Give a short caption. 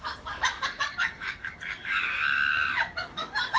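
Hens clucking in quick, short bursts.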